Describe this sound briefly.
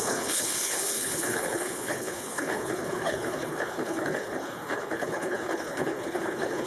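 Old inline multi-cylinder marine diesel engine running with a steady rhythmic beat.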